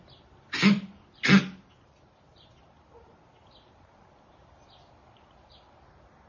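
Small dog coughing three times in quick succession, short harsh coughs under a second apart: the persistent cough that comes on after exertion, for which no cause was found despite a clear chest X-ray.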